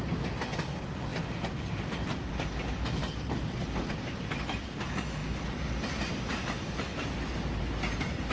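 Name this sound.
freight train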